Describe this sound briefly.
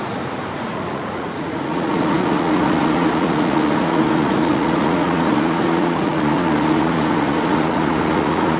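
KiHa 66/67 diesel railcar standing at a platform, its engine running at idle with a steady hum of several tones.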